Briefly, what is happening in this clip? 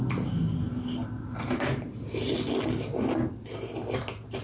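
Close-miked chewing and wet lip smacks of a person eating sauce-covered food.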